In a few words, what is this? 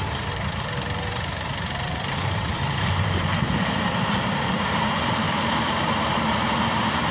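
combine harvester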